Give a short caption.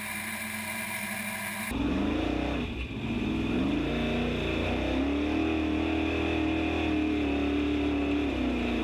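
Off-road race truck engine running hard on a dirt course.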